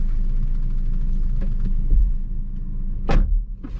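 Steady low rumble of a car idling, heard inside the cabin, then about three seconds in a car door shuts with a single loud thud, and the cabin goes quieter.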